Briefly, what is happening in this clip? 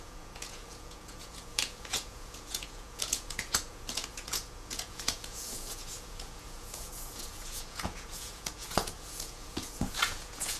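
Photocards being handled and shuffled by hand: irregular light clicks and ticks of card stock tapping and sliding together.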